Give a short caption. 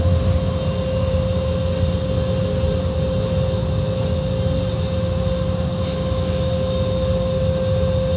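Water from an automatic car wash sheeting over the windshield and roof, heard from inside the car as a steady rush and low rumble, with the car wash machinery giving a steady high whine.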